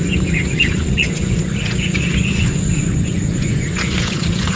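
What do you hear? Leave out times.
Rural lakeside ambience: insects keeping up a steady high-pitched buzz, scattered short bird chirps, and a low rumble underneath.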